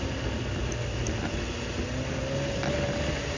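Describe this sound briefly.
A Jeep's engine running at low speed on a rough off-road trail, its pitch rising and falling with the throttle. Occasional sharp knocks.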